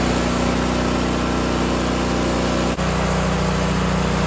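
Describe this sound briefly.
Woodland Mills HM126 portable bandsaw mill's Kohler gasoline engine running steadily.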